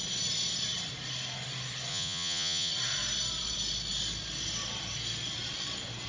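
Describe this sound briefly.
Steady, high-pitched rattling drone of insects.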